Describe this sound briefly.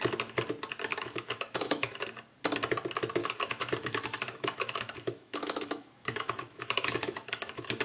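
Fast touch-typing at about 80 words a minute on a custom 65% mechanical keyboard with Gateron Brown tactile switches and XDA-profile dye-sub keycaps: a dense, continuous clatter of keystrokes, broken by a few short pauses.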